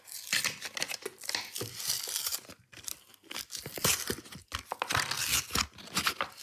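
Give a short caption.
Toy car's blister pack torn open by hand: cardboard backing card ripping and plastic crinkling in a run of irregular rips and crackles.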